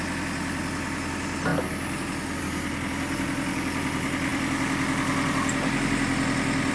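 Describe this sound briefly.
A 2013 JCB 3CX Sitemaster backhoe loader's four-cylinder diesel engine idling steadily.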